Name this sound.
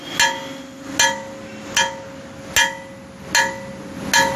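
hammer on anvil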